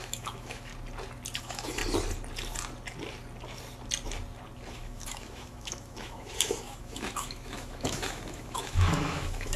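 Chewing and crunching mouthfuls of Special K Original cereal flakes in milk, picked up close to the mouth: a steady run of small, crisp crunches.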